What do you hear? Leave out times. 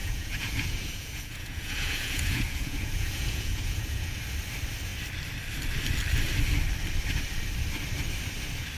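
Snowboard sliding down a groomed slope.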